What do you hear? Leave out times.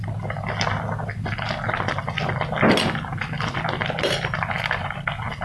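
A pot of vegetable broth boiling with a dense, crackly bubbling while a metal spoon stirs and presses leafy greens down into the liquid.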